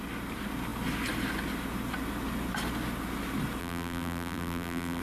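Steady low background hum, with a few faint light clicks as a clear acrylic triangle is set against the sawn wood corner.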